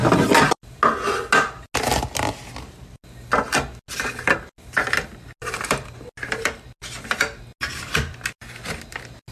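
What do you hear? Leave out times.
A mini fridge being stocked by hand: a steady run of taps, clacks and knocks as plastic yogurt cups and clear plastic organizer bins are set down and slid into place, some coming in quick clusters.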